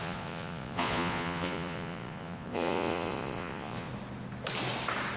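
Badminton racket hitting a shuttlecock: four sharp cracks about one and a half to two seconds apart, each ringing out in the echo of a large sports hall, with a few lighter taps between them. A faint steady hum runs underneath.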